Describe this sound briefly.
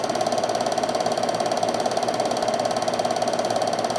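Home-movie film projector running: a steady mechanical whir of its film-advance mechanism, unchanging throughout.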